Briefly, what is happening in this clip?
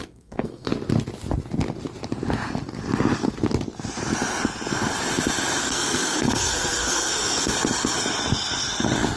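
Air hissing out through the open valve of a 2003 Intex Wetset inflatable vinyl race car as it is deflated, over crinkling of the glossy vinyl being handled.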